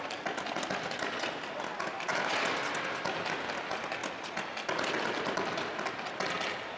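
Fireworks display: a rapid, irregular run of crackling pops and bangs from rockets and fountains, thickening into a denser, louder burst about two seconds in.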